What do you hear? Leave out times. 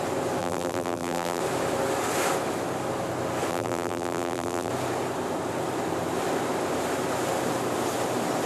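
Choppy sea water rushing and splashing, with wind noise on the microphone and a steady motor hum underneath.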